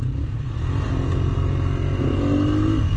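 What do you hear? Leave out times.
Honda TMX 155's single-cylinder four-stroke engine running under way, heard from the rider's seat with heavy wind rushing over the microphone.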